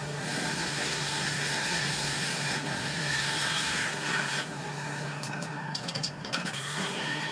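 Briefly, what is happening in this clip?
Wood lathe running with a steady motor hum while wood is worked on the spinning piece, giving a rough rubbing, rasping noise.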